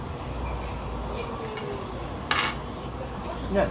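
Metal fork clinking and scraping on a dinner plate, with one sharp clatter of cutlery on crockery about two and a half seconds in, over a steady low hum.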